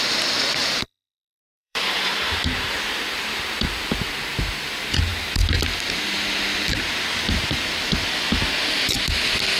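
Scattered, irregular knocks and thumps over a steady background hiss, with a short dropout to silence about a second in. Over the last couple of seconds the rising sound of a euregiobahn regional train drawing near and passing takes over.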